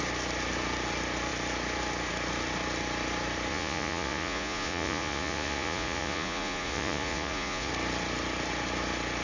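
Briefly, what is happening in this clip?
Stick-welding arc crackling steadily as a bead is run with a rod electrode along a steel purlin joint, over a steady engine hum underneath.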